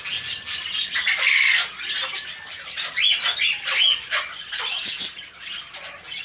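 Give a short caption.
Cockatiels chattering with rapid, high-pitched squawks and chirps, almost without pause.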